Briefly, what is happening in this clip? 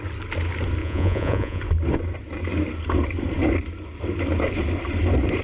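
Surf rushing and splashing around a surfboard moving through breaking whitewater, heard from a camera mounted on the board's nose. The water and wind buffet the microphone with a heavy low rumble and crackle, and the sound stays loud.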